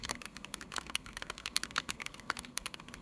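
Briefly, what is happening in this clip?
Continuous typing on a KBDfans D65 mechanical keyboard with a brass plate, Krytox-lubed Banana Split linear switches, GMK Red Samurai keycaps and foam in the case: a steady, dense stream of keystrokes with a few louder strokes scattered through.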